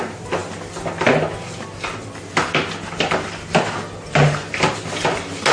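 Hands squishing and kneading sticky cornflour-and-conditioner slime dough in plastic mixing bowls: irregular wet squelches and light knocks against the bowls, the loudest about five seconds in.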